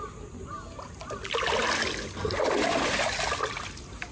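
Water splashing and sloshing as a hippopotamus comes up out of its pool, swelling about one and a half seconds in, loudest near the middle and easing off before the end.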